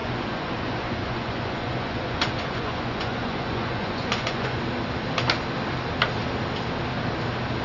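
A few short, sharp clicks and taps of a cat's claws and paws on the top and door of an open upright freezer as it leans in, spread irregularly over a steady background hiss.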